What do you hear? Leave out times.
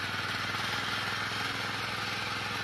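Small air-cooled petrol engine of a walk-behind mini tiller running at a steady pitch while its rotary tines dig the soil.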